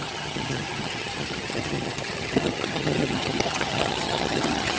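Storm surf breaking on a sandy beach: a steady rushing hiss of waves, with rain, and a brief knock about halfway through.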